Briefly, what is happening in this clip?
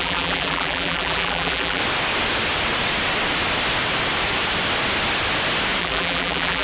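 Steady, loud rush of wind on the microphone of a motorcycle-mounted action camera at motorway speed, with no engine note standing out from it.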